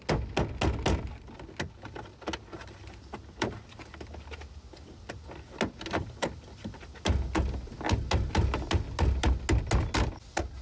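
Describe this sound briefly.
Plastic interior trim panel of a 2012 Toyota RAV4's rear hatch being refitted: sharp clicks and dull thumps in several bursts as the panel is pressed and knocked onto its retaining clips.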